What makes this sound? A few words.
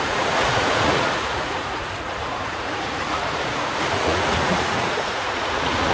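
ocean waves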